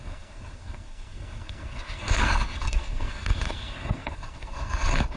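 A hooked Atlantic salmon thrashing at the surface, setting off a run of irregular splashes from about two seconds in until near the end.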